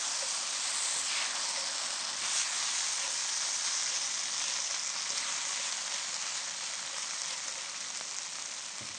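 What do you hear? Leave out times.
Chicken pieces and peanuts sizzling steadily in hot oil in a cast-iron frying pan.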